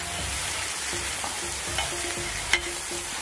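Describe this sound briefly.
Beef steak sizzling in oil on a hot iron griddle while metal spatula blades scrape and tap on the plate, cutting it into smaller pieces.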